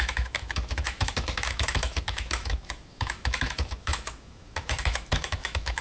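Typing on a computer keyboard: a quick, irregular run of key clicks with a couple of short pauses, cutting off suddenly near the end.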